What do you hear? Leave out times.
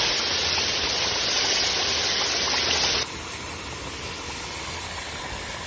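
Chicken pieces boiling in their juices in a karahi over a wood fire, a steady bubbling hiss.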